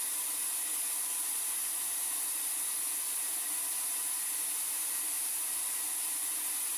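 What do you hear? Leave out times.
Sawmill saw and its drive running steadily without cutting: a constant high hiss with faint steady hum tones under it.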